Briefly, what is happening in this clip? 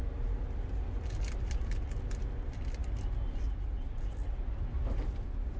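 Car cruising on a highway at about 50 mph, heard from inside the cabin: a steady low rumble of road and engine noise, with a few faint ticks.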